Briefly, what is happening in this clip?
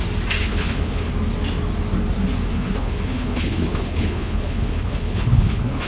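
Whiteboard eraser being rubbed across a whiteboard in a run of short scrubbing strokes.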